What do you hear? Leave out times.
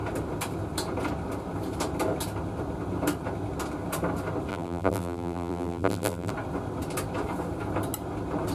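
Hoover VTV581NC vented tumble dryer running, its drum tumbling a load of clothes with frequent clicks and knocks of the load against the drum.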